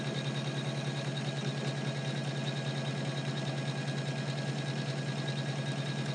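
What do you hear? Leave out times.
Janome 500E embroidery machine stitching.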